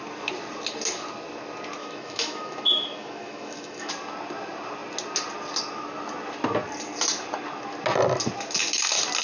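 Scattered small clicks and taps of a garlic jar being handled as its stuck lid is worked at, then a louder burst of scraping and rattling near the end.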